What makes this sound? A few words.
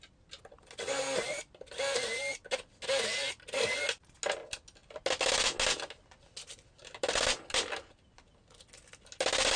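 knocking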